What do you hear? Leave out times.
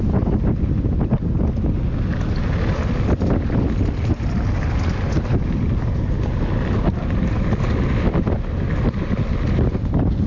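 Wind buffeting the camera microphone on a mountain bike riding fast over dirt and gravel trail, mixed with tyre noise and the rattle of the bike on rough ground.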